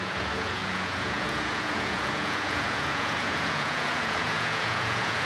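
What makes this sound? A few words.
applause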